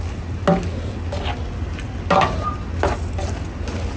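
A utensil stirring onions, celery, bell peppers and sausage in a non-stick roasting pan, knocking against the pan three times, the loudest a double knock about two and a half seconds in, over a low frying sizzle as the vegetables sauté down.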